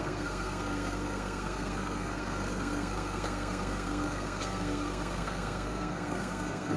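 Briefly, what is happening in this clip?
Tata Hitachi excavator's diesel engine running steadily under load as it digs and loads. Occasional knocks and clatter of earth and stones drop into a tractor trolley.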